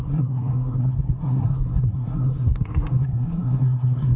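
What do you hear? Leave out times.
Steady, loud wind noise buffeting the microphone of a camera riding with a racing bicycle in strong gusty wind.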